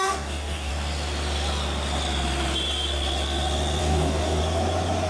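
Steady low rumble of vehicle engines, a pickup and a diesel truck, pulling away on the road. A brief tooting tone comes right at the start, with faint voices behind.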